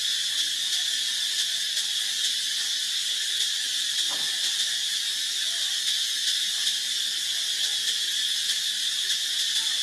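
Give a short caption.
A steady chorus of insects: one continuous high-pitched drone that never breaks or changes.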